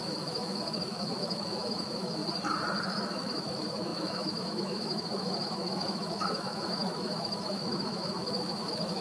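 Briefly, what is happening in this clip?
Steady outdoor insect chorus: a constant high-pitched trill over a low, even hum, with a few faint ticks scattered through.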